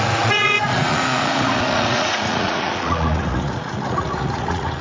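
A car driving off, its horn giving one short toot about half a second in, then the engine and tyres running on as it moves away.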